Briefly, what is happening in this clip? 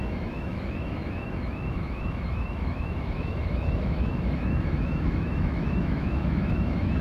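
Jet airliner's engines at takeoff power rumbling as it climbs away, the low rumble growing steadily louder.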